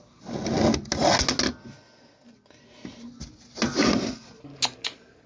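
A plastic Nerf blaster and plush toys being handled: two spells of rustling and scraping, then two sharp clicks about four and a half seconds in.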